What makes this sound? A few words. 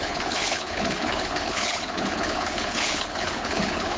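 chaff cutter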